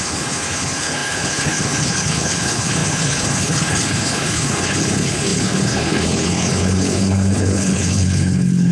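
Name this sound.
concrete mixer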